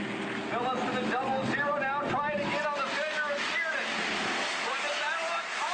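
A pack of dirt-track hobby stock race cars running together, several engines overlapping, their pitch rising and falling as the drivers lift and get back on the throttle.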